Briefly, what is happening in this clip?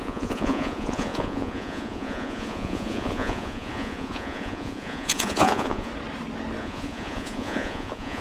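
Mountain bike rolling along a dirt trail: steady tyre and wind noise.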